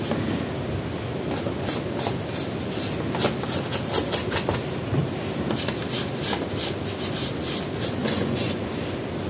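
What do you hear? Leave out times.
Watercolour paintbrush dragged and dabbed across old book-page paper: faint, scratchy bristle strokes that come in several runs of quick strokes with short pauses between them.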